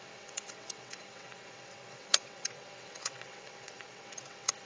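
Depotted metal eyeshadow pans clicking as they are picked out of and set against a magnetic palette by hand: a scattered run of sharp little clicks, with two louder ones about halfway through and near the end.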